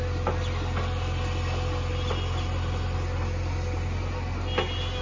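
JCB 3DX backhoe loader's diesel engine running steadily while the backhoe arm lifts a loaded bucket, with a few short knocks, the loudest about four and a half seconds in.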